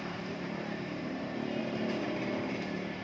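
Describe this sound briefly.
Motorcycle engine running steadily.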